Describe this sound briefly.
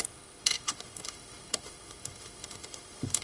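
Light metal clicks and taps of nuts and washers being threaded by hand onto the studs of an outboard's water pump housing.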